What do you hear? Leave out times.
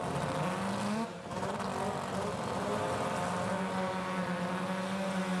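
Two drag-racing cars at the starting line, engines revving with a rapid string of pops.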